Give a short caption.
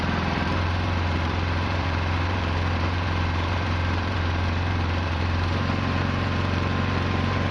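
Small gasoline engine running steadily on a test rig, driving a pulley that spins a Windtura 750 wind-turbine generator charging a battery bank. Its note changes in steps several times as the speed is raised, the generator turning from about 410 to over 500 RPM.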